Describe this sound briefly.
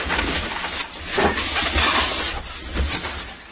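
Tight-fitting polystyrene foam packing insert rubbing and scraping against a cardboard box as it is worked out by hand, with a few sharp knocks along the way.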